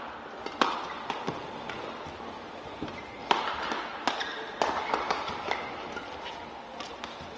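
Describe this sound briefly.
Badminton racket strings striking a feather shuttlecock back and forth in a rally.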